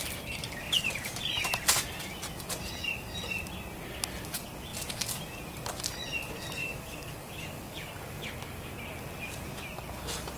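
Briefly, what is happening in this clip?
Outdoor ambience: birds chirping over a steady low hum, with scattered light clicks.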